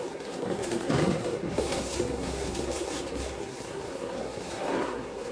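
Plastic bag of cornmeal handled and poured into a steel bowl of flour: soft rustles and a few light knocks, over a steady low hum.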